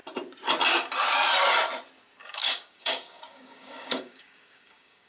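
Sliding fence extension of a Bosch GCM 12SD miter saw being unlocked and slid off its rail: a click, then about a second of metal scraping as it slides, then three short knocks as it comes free and is handled.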